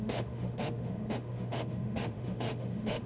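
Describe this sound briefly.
Inkjet printer printing: the print head carriage shuttling back and forth over a steady low motor hum.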